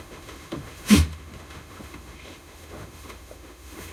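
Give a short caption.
Goats snuffling and chewing their food, a soft busy patter throughout, with two sharp knocks.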